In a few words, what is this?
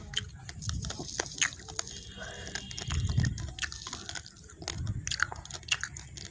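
chewing rice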